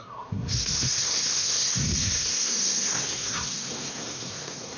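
Water running full from an old Danze pull-down kitchen faucet. It is turned on about half a second in, then runs as a steady hiss that eases a little toward the end, with a couple of low bumps.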